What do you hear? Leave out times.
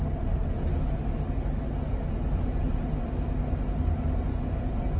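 Inside a Scania K280UB city bus.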